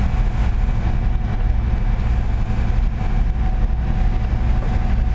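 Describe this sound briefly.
Fishing boat's engine running steadily while underway, heard from inside the galley as a constant low drone with a faint steady whine above it.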